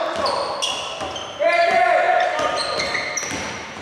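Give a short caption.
Basketball bouncing and dribbling on a hardwood court, with players' shoes and voices on the court, echoing in a large, mostly empty indoor arena.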